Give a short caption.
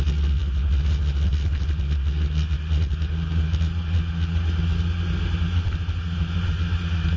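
Snowmobile engine running close to the microphone.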